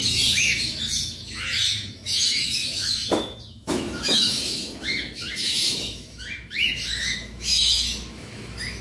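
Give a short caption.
A colony flock of about a hundred cockatiels chirping and squawking, many short calls overlapping without pause.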